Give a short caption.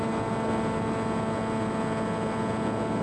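Motor and propeller of an FPV flying-wing model aeroplane running steadily, heard from the camera on board.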